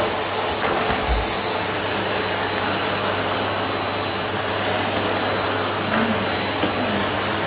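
Vacuum cleaner running steadily, its floor head pushed over carpet: an even rush of air over a constant low hum.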